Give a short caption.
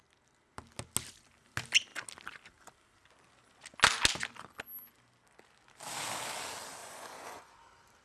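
A car tyre rolling over and crushing liquid-filled balloons and plastic soda bottles. There is a string of sharp cracks and crunches.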